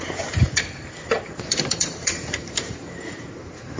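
Irregular sharp metallic clicks and taps of a wrench on the 13 mm timing-belt tensioner bolt as it is tightened, the loudest about two seconds in.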